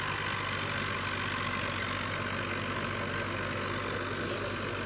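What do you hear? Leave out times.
HMT 3511 tractor's diesel engine running steadily while it pulls a 7-foot Punni super seeder through paddy straw stubble, its rotary blades churning the soil.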